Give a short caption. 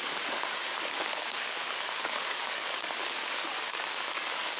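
Steady rain falling, an even hiss with scattered sharp ticks of single drops landing close by.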